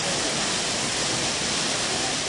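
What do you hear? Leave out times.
Steady rush of Minoh Falls, a tall waterfall plunging down a cliff face into its plunge pool.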